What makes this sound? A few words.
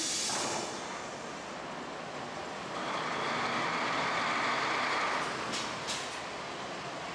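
bus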